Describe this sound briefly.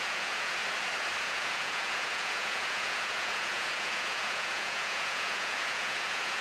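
Steady rushing hiss of an Airbus A340-600 flight deck in cruise at altitude, the even noise of airflow and air systems around the cockpit.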